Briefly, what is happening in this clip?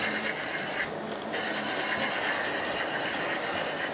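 Gauge 1 model train running on the layout.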